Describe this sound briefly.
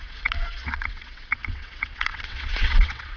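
Orange 223 downhill mountain bike clattering and rattling over a rough, wet trail.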